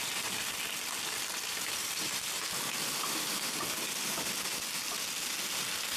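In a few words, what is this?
frying pan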